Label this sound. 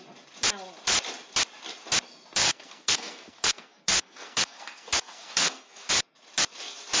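clicks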